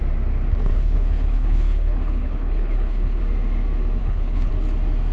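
Steady low rumble of road traffic, a motor vehicle's engine running nearby, growing louder just after the start and then holding level.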